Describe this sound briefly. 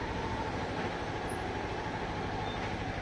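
Kawasaki Ninja 400's parallel-twin engine running as the bike rides along, a steady whine that rises and falls gently over road noise.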